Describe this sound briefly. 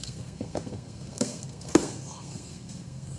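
Cardboard box being handled and opened.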